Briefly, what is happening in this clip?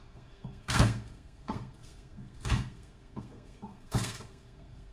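Kitchen knocking and clattering.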